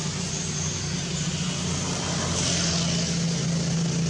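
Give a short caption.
Motor vehicle engine running steadily close by.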